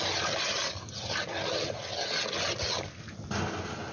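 Dry pasta tipped into a pot of boiling water, a faint rustling, scraping hiss in two spells, the first within the first second and the second from just after one second to about three seconds in.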